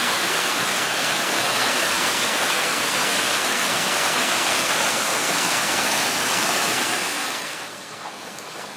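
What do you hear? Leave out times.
Small waterfall and stream rushing over rocks.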